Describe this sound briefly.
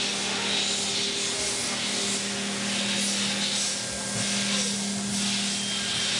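Haas EC-400PP horizontal machining center running with coolant spraying inside its enclosure: a steady machine hum under a hiss that rises and falls irregularly.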